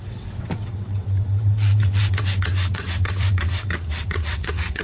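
A hand trigger spray bottle squirting cleaner onto an alloy car wheel: many quick spray pulls in a fast run, about four or five a second, over a low steady hum.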